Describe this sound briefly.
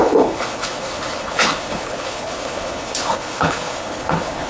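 Kitchen knife slicing raw abalone thin on a plastic cutting board, the blade knocking on the board in a string of irregular taps.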